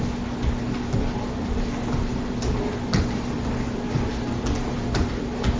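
Irregular light taps and clicks, about one or two a second, from hands slapping down on the floor and on the shoulders during plank shoulder taps, over a steady low hum.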